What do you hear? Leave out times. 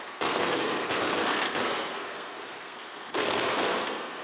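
Aerial firework shells bursting in a rapid series of about half a dozen loud bangs, each trailing off into a long, noisy, crackling tail before the next one hits.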